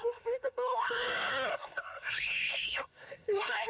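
A woman screaming and laughing: two long, high-pitched shrieks, the first about a second in and the second just after two seconds, with shorter bursts of laughing voice around them.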